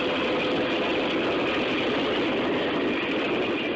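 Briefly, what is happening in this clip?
Jawa Babetta 207 moped's small two-stroke single-cylinder engine running steadily under way, heard loud from the rider's seat, with a faint steady high whine over the noise.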